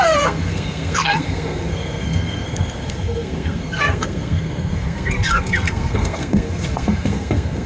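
Grey francolins calling: a handful of short calls that each fall in pitch, the loudest a quick pair at the start and the rest spread out over the next several seconds.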